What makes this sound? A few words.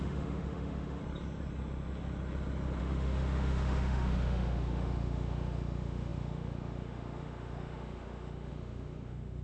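vehicle engine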